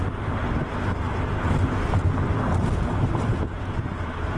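Steady car cabin noise while driving: a low engine drone under tyre and wind noise, with no change in pace.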